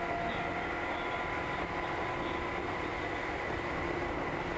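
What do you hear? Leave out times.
Seibu New 2000 series field-chopper electric train running, heard from inside the car: motor whine in several tones rising slowly in pitch as it gathers speed, over steady rolling noise, with a steady high whine alongside.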